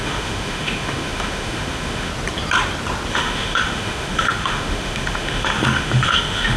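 Scattered light taps, clicks and shoe scuffs on a hard pickleball court, the sharpest click a little under three and a half seconds in.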